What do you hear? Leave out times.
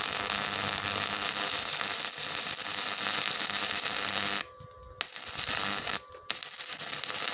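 Stick-welding arc from a KVAZARRUS 210 inverter welder, burning an Arsenal electrode.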